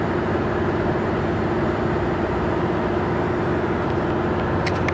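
Steady drone of a ferry's engines and onboard machinery, with a low hum running through it. A few short clicks near the end.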